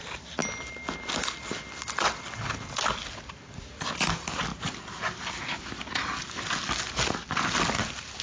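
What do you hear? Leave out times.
Cardboard shipping package being slit along its packing tape with a knife and its flaps pulled open: a run of rustles, tearing and sharp cardboard cracks.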